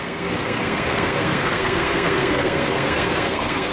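Steady rushing noise from a commercial kitchen's exhaust hood fan and lit gas char-grill, with a single knock about a third of half a second in.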